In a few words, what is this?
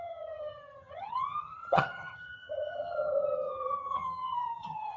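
siren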